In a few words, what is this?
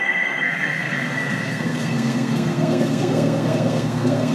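installation soundtrack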